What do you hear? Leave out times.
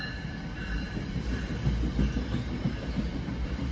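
NJ Transit Comet passenger coaches pulling out and rolling past close by, wheels rumbling and clacking over the rails.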